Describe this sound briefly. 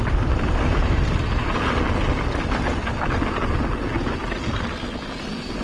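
Wind buffeting the action camera's microphone and a Canyon Torque mountain bike's tyres rolling over a loose gravel trail at speed.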